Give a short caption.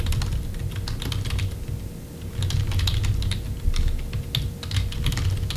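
Typing on a computer keyboard.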